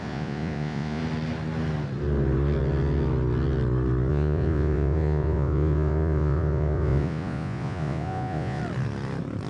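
Air-cooled pit bike engines revving hard in low gear on a steep dirt trail, the pitch wavering up and down with the throttle. The engine sound jumps louder about two seconds in and drops back about seven seconds in.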